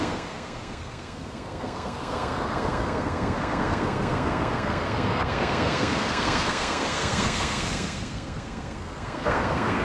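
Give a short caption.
Ocean surf breaking and washing up a sandy beach. It comes in three surges as successive waves break; the first and last are the loudest.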